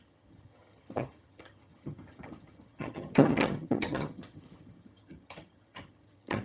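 Knocks and clunks of a demonstration baby doll being fetched and picked up: one knock about half a second in, a louder cluster of knocking and clattering around two and a half to three and a half seconds in, and another sharp knock near the end.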